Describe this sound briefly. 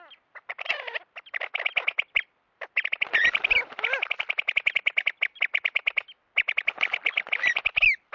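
Breeding pied avocets calling: loud, rapid runs of short, high repeated notes in several long bouts with brief pauses, the argumentative calling of avocets with young.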